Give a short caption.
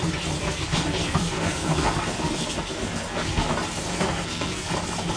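Kitchen tap running into the sink as figs are rinsed under it by hand.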